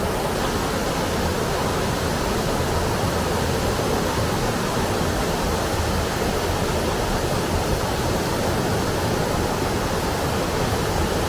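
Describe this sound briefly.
Mountain stream rushing over a boulder cascade into a pool: a steady, unbroken whitewater rush.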